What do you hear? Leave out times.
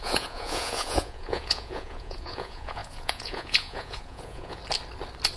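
A person chewing braised chicken offal and green chilies, with crunchy bites and a steady run of sharp crackling clicks.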